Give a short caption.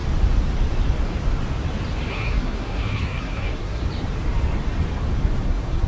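Steady wind noise, heaviest in the low rumble, with a few faint bird calls scattered through.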